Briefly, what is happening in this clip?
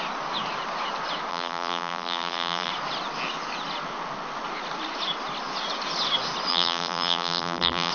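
Birds chirping and calling over a steady outdoor background.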